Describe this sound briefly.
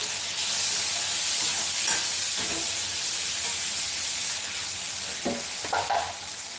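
Metal utensil clicking and knocking against a pan while stirring.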